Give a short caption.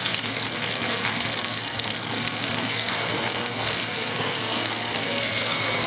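MIG welding arc on carbon steel pipe, a steady crackling sizzle as the bead is laid around the pipe-to-flange joint.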